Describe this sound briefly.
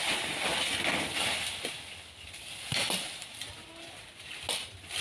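Dry banana leaves rustling and crackling as someone moves about up in a banana tree, with about five sharp knocks or snaps spread through.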